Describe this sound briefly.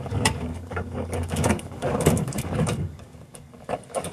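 Cable plugs being pushed into the rear ports of a Beelink SER5 Pro mini PC: a string of irregular plastic clicks and knocks with rustling of the cords.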